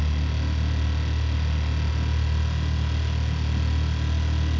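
A dinghy's outboard motor running at a steady speed, a low, even drone that holds unchanged throughout.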